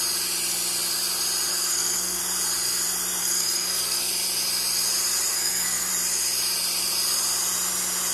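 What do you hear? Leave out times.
Kärcher 1700 PSI electric pressure washer running steadily, with a constant hum, its jet of water hissing against an upturned canoe hull.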